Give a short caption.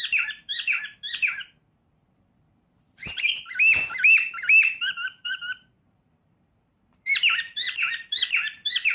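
Cockatiel chirping in three quick runs of short, rising notes.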